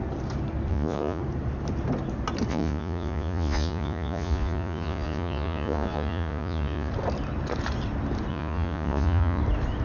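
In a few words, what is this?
ambient noise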